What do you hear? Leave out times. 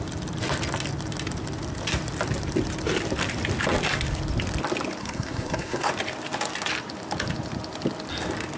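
Hands working a mantis shrimp free from a collapsible crab trap's nylon netting and wire frame: scattered small clicks and rustles of mesh and metal ring.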